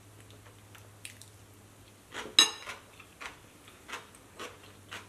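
A metal spoon set down in a ceramic bowl, with one sharp, ringing clink about halfway through. Soft chewing follows, about twice a second.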